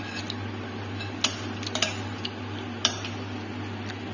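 A few sharp clinks of kitchen utensils against dishware, the loudest two about a second and a half apart, over a steady low hum.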